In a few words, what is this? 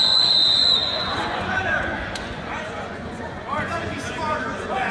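whistle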